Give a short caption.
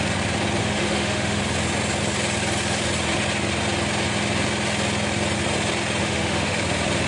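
Large vertical band sawmill running steadily, its drive giving a loud, even machine hum.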